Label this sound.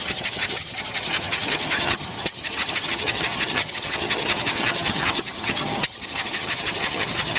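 stationary engine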